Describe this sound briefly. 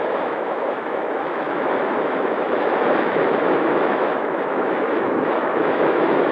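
Steady rushing airflow over the onboard camera microphone of an XK A1200 RC glider in flight, with a faint steady tone underneath.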